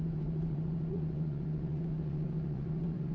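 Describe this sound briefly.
Bus engine droning at a steady pitch in the cab while cruising, over road and rain noise.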